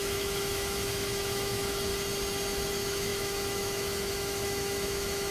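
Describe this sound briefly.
Router motor of a fret-slot cutting rig running steadily, a constant whine over a steady hiss.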